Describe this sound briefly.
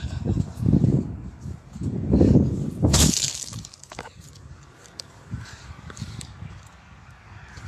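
Shoes crunching on railroad gravel ballast as a person climbs down off a freight car's step.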